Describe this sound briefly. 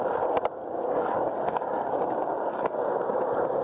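Skateboard wheels rolling steadily over rough concrete.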